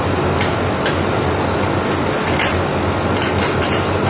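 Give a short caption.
Scattered light clicks and taps of a hand screwdriver working on a stand fan's motor housing and wire grille during assembly.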